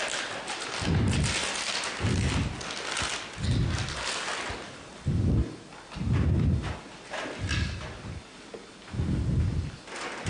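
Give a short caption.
Performers moving on a stage.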